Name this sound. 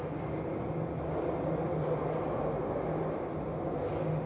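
machine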